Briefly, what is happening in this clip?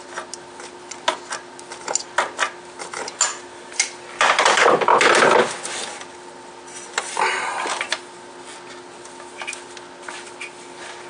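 Hands working rubber vacuum hoses and their spring clamps loose on a VW 2.0L engine bay: scattered small clicks and clinks of plastic and metal.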